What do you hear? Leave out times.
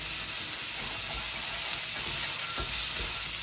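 Raw chicken, fish and oiled vegetables sizzling steadily on the hot granite stone and grill plate of a Silvercrest 1400 W raclette-grill, with a few light taps as metal tongs set food down.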